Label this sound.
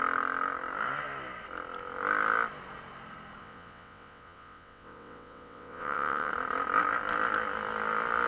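dirt bike engine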